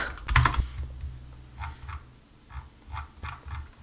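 Typing on a computer keyboard: a run of separate keystrokes, mostly in the second half.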